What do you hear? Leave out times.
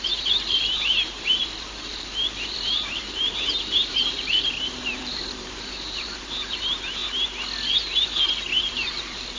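Night-time bush chorus of many small animals calling.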